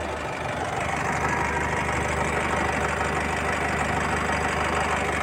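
Honda City i-DTEC's four-cylinder diesel engine idling steadily with the air conditioning switched on. A steady rushing noise grows louder about half a second in.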